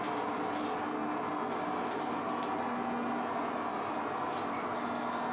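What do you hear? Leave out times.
Engine-room machinery of a river vessel running steadily: a constant diesel din with several steady hum tones and a few faint clicks.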